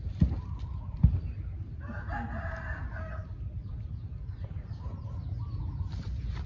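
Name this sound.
rooster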